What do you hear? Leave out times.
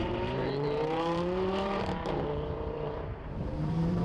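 Several supercar engines in turn, among them a McLaren 570S, an Aston Martin Vantage Roadster and a Ferrari 458, revving and accelerating hard.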